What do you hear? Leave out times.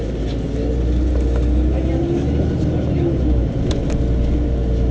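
City bus heard from inside the passenger cabin while driving: a deep engine and drivetrain rumble, with a whine that climbs and falls several times as the bus speeds up and slows.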